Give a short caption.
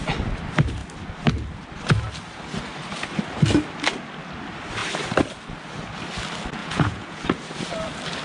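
Hatchet splitting firewood on a chopping log: sharp knocks of the blade into wood, about nine at uneven intervals.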